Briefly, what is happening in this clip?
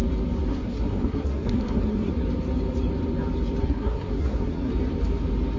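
Cabin noise of an Airbus A320neo taxiing: the engines at taxi power give a steady low rumble with a few constant hums over it.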